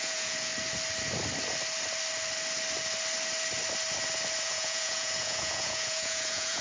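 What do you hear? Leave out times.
Drill press motor running with a steady whine while a small bit drills into an aluminium truck piston.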